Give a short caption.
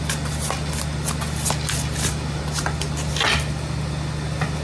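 A deck of tarot cards being shuffled by hand, a quick run of soft card slaps and flicks.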